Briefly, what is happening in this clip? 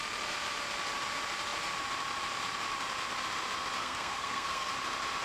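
AEG SB 500 RE corded impact drill boring a 20 mm hole in a wooden board with a spade bit. The motor runs steadily under load with a high whine and does not bog down.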